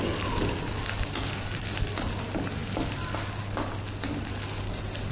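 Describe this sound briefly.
Freshly added chopped onions and green chillies sizzling in hot oil in a clay pot, stirred with a wooden spatula that knocks and scrapes against the pot now and then.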